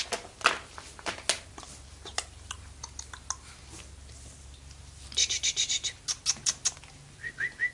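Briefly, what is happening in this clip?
Sharp clicks scattered throughout.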